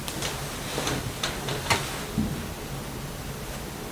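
A low steady hum with a few light clicks and knocks in the first two seconds and a soft low thump about two and a half seconds in: the handling sounds of a person moving about and settling in front of the camera.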